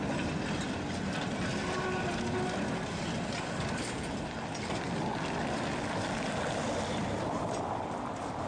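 Vintage two-car museum tram, motor car 2272 and trailer 1419, running past close by on street track, its steel wheels clattering over the rails.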